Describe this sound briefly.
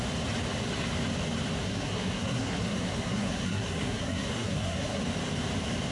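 Steady low drone of heavy diesel machinery running: the Nippon Sharyo DH608-120M crawler pile-driving rig working alongside an excavator, with a couple of faint knocks and no regular hammer blows.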